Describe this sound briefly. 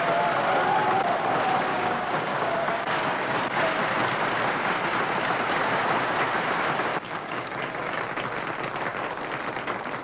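A concert-hall audience applauding loudly.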